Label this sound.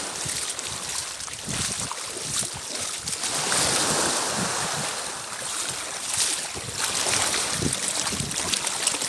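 sea waves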